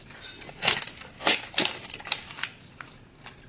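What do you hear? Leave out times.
Clear plastic shrink wrap being peeled and torn by hand off the lid of a plastic protein-powder tub: irregular crinkling and crackling.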